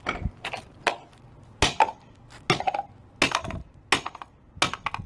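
Small plastic Bluetooth speaker being smashed against a concrete floor: a series of sharp, hard knocks, about one every two-thirds of a second, as the casing is broken open to get at the driver.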